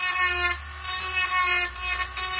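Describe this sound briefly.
Handheld rotary tool grinding down the nubs of a 16-tooth cog so it will seat on a Bendix coaster brake.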